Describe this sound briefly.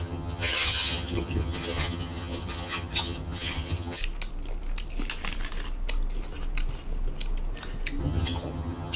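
Close-up eating sounds of two people eating with their hands: wet chewing and lip-smacking with many small clicks and crackles, and fingers working rice on metal plates.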